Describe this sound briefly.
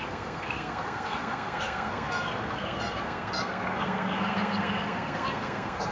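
Outdoor ambience by a city park pond: birds chirping and calling again and again over a steady wash of background noise.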